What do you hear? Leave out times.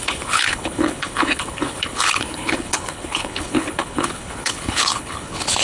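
Green ambarella (June plum) fruits being bitten into and chewed: a run of crisp crunches at irregular intervals.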